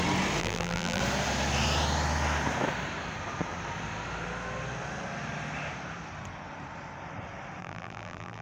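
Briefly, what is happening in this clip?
Double-decker bus engine running with a low, throbbing drone.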